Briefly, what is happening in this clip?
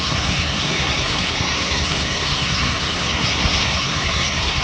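Large sawmill band saw running and cutting sonokeling (Indonesian rosewood) beams into boards: a loud, steady, unbroken machine noise with a low hum underneath.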